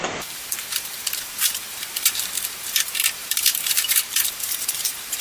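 Light metal clicks and clinks, irregular and about a dozen over five seconds, from pliers working the spring hose clamps on the engine's intake tubing. The sharpest click comes about three and a half seconds in.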